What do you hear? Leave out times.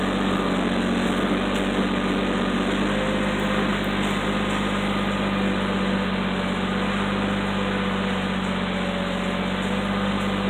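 Heavy diesel engines running steadily.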